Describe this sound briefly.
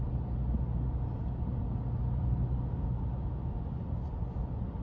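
Steady low rumble of a car cruising at freeway speed, heard from inside the cabin: tyre and engine noise.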